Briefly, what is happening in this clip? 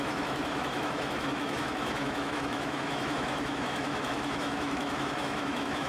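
Stationary diesel engine running steadily, driving a pump or compressor through vee belts, with an even mechanical clatter.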